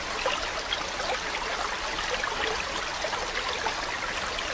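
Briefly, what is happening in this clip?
Calm river water flowing: a steady, even babble with fine trickling splashes.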